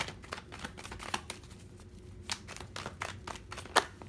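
A deck of tarot cards being shuffled hand to hand: a run of quick, irregular card clicks and slides, with one sharper snap of the cards just before the end.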